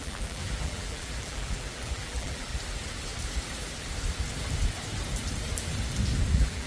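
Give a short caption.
Steady rain falling on a road and vegetation during a thunderstorm, with low rumbles of thunder swelling and fading a few times.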